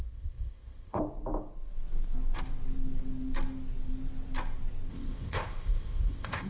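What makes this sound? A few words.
ticking drone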